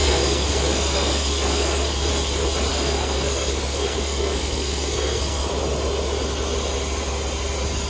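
Leaf blower running steadily at full blast, its air stream blowing dirt and nest debris out of a car's engine bay.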